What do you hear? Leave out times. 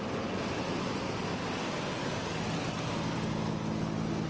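Deutz-Fahr M2680 combine harvester running steadily under load, its engine and threshing machinery at work harvesting wheat. The noise is loud and even.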